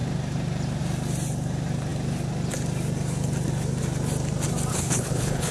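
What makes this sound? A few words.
car engine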